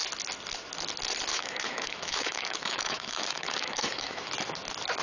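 Foil wrapper of a trading card pack crinkling and tearing as hands peel it open, an irregular run of crackles.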